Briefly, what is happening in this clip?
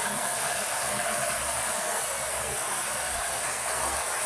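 Steady hiss of background noise with a faint low hum that comes and goes; no distinct tool or handling sounds stand out.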